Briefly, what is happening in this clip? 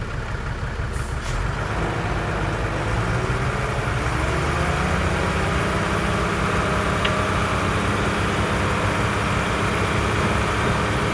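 Komatsu bulldozer's diesel engine working under load while pushing sand.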